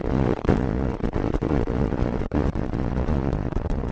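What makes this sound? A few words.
motorcycle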